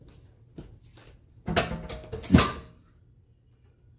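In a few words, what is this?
kitchenware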